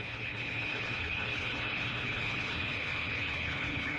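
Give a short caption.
Triumph Tiger Sport's three-cylinder engine running steadily under way, with wind and road noise on a bike-mounted action camera.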